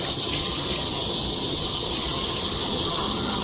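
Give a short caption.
Steady chorus of insects, an even high-pitched hiss, with a few faint clicks scattered through it.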